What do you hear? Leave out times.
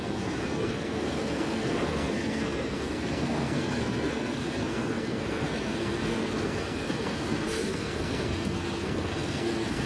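Freight train's boxcars and flatcars rolling past close by: a steady rumble of steel wheels on the rails with a rhythmic clickety-clack.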